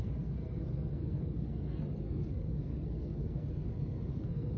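Steady cabin noise inside an Airbus A321-211 in flight on its descent: an even, deep rumble of its CFM56 jet engines and the air rushing past the fuselage, with no change in pitch or level.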